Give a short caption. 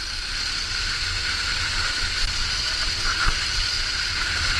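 Go-kart engine running continuously at racing speed, heard from the kart's own onboard camera, with wind rumble and hiss on the microphone.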